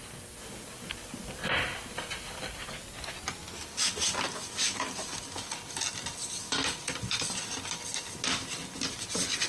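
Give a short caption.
Wooden door-frame rails, stiles and a lattice panel clicking and knocking against each other as they are handled and fitted together on a bench.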